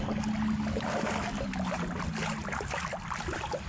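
Spinning reel being cranked as a hooked walleye-river fish is brought up to the boat: a scatter of small irregular clicks and light splashes, over a steady low hum that fades out after about two and a half seconds.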